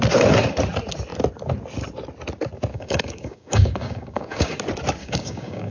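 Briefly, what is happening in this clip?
Plastic blister packs and card toy packaging being handled and torn open: irregular crinkling and tearing, with sharp knocks as the pieces are moved about.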